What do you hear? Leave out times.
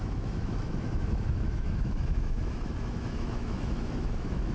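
Riding noise from a 2014 Kawasaki Versys 1000 motorcycle at road speed, heard through a helmet-mounted microphone: a loud, steady low rush of wind and engine.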